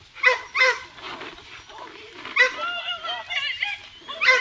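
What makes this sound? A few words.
dog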